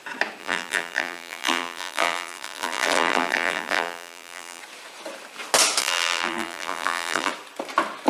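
Plastic clicking and rattling of wiring plug connectors being worked and tugged at on an AEG Lavamat washing machine's control board, with louder clattering about two and a half seconds in and again about five and a half seconds in.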